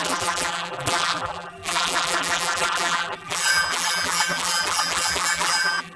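STI Guardian 9mm pistol fired in rapid strings, several shots a second, in three runs with short breaks. In the last run, from about three seconds in, steel targets ring with the hits.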